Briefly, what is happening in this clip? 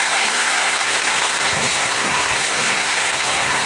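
Shallow running water trickling and splashing steadily, an even rush with no let-up.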